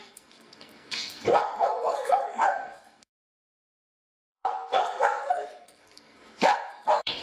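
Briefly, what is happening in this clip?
A dog barking and yipping in short repeated bursts.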